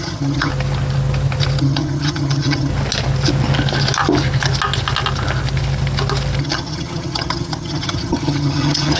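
Light clicks and rattles of plastic fuel injector electrical connectors being handled and pushed onto the injectors by hand, with one sharper click near the end, over a steady low hum.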